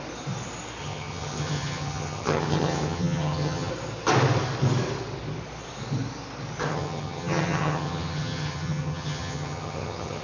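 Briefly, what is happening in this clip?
1/10-scale electric touring cars with 17.5-turn brushless motors racing on a carpet track: motor whine rising and falling as the cars accelerate and pass, over a steady tyre hiss. There are several sharp knocks.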